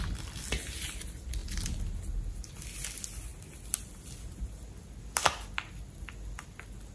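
Thick slime being squeezed out of a rubber balloon by hand: wet squelching with irregular crackles and clicks, the loudest crackle about five and a half seconds in.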